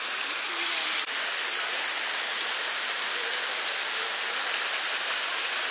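Steady rushing of running water, an even hiss with no breaks, with a momentary drop about one and a half seconds in.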